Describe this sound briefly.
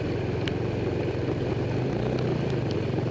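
Motorcycle engine running on the move, its pitch rising and falling with the throttle, over a steady rushing noise of wind and road.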